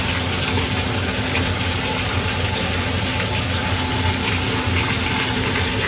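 Karaage deep-frying in hot oil, a steady even sizzle with a low steady hum underneath.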